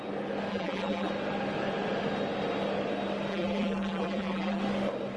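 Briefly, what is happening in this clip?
Vacuum cleaner running steadily while its floor nozzle is pushed across a rug, a constant hum under a broad rushing noise.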